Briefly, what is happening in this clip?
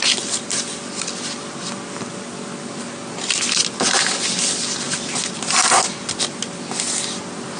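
Sheet of origami paper being folded and creased by hand: irregular crinkling and rustling, with sharp swipes and clicks as the folds are pressed down.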